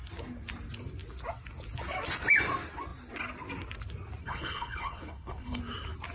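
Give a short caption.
Young French Bulldog puppies whimpering and squeaking in short, scattered cries.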